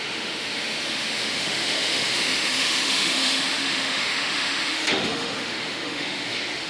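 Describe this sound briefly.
Street traffic on a slushy road.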